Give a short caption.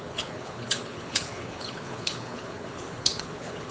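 Fried chicken being torn apart by hand and eaten: scattered sharp clicks and wet smacks of pulling meat and chewing. They sit over the steady hum of a room air conditioner.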